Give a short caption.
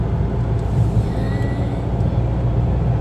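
Car cabin noise while driving: a steady low engine hum over tyre and road noise.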